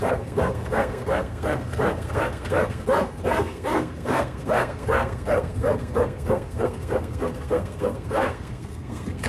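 Cloth wiped briskly back and forth inside a wooden drawer, a rhythmic rubbing of about three strokes a second.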